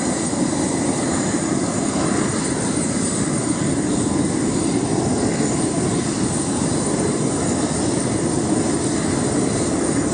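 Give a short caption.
Boeing 737-500's CFM56 jet engines running: a steady high whine over a rushing rumble.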